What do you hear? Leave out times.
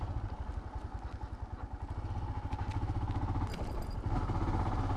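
Motorcycle engine running as the bike rides along a dirt track, with a steady low pulsing beat.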